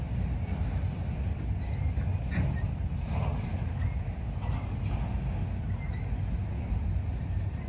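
Freight train of enclosed autorack cars rolling past: a steady rumble of steel wheels on rail, with a few scattered clanks and faint brief wheel squeals.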